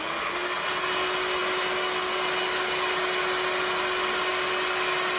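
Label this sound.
air pump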